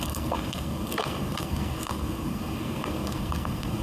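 Cottontail rabbit chewing seeds off a seed treat stick: a string of irregular sharp crunches, the loudest a little over one second and about two seconds in.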